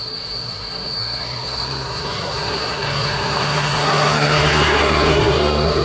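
A motor vehicle's engine approaching and passing close by, growing louder to a peak about four and a half seconds in, then easing off. A steady high insect-like trill runs underneath.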